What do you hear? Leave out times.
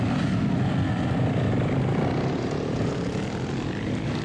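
Several small motocross bikes, youth two-strokes, revving and accelerating, with engine pitches rising and falling over one another.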